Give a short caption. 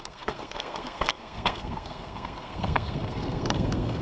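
Enduro mountain bike tyres crunching over loose gravel and stones at speed, with a steady run of sharp clicks and clattering knocks from stones and the bike's rattling parts.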